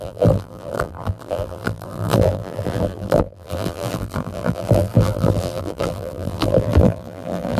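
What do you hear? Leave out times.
Cardboard scraping, rustling and knocking right at the phone's microphone, irregular and in bursts, as the phone moves about inside a torn cardboard box.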